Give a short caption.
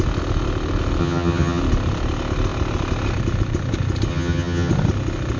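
Two-stroke dirt bike engine running on a trail ride, its pitch rising and falling as the throttle is worked.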